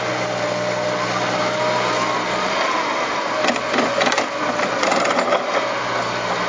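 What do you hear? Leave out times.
Liebherr 906 crawler excavator's diesel engine running steadily under load, with a whine that rises and falls as the hydraulics work.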